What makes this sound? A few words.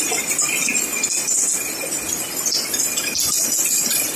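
rain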